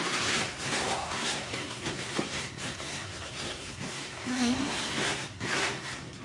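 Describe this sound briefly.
Clear plastic shrink wrap crinkling and crackling as it is torn and peeled off a cardboard collectible box, with continuous rustling throughout.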